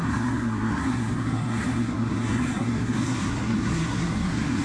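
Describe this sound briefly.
The Fountain 47 powerboat's three 1350-hp engines run steadily at high speed in a deep, even drone. Wind and water rush over the microphone.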